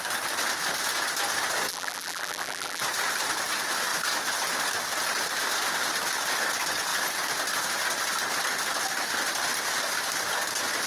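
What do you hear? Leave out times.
Steady rain falling on the corrugated metal roof overhead and the wet ground around it.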